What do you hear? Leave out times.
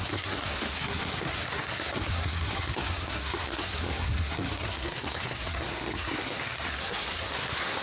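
Steady rain falling on grass, leaves and open fields: a dense, even hiss.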